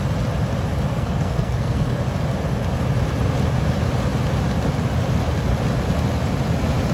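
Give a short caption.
Case IH 2388 combine running steadily while harvesting corn: engine hum with the threshing and corn-head machinery.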